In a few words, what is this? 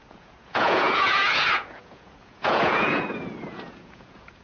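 rifle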